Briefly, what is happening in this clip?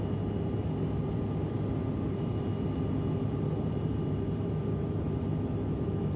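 Steady cabin noise of a CRJ-700 regional jet climbing after takeoff: its rear-mounted General Electric CF34 turbofans and the airflow make an even low rumble, with a faint steady whine above it.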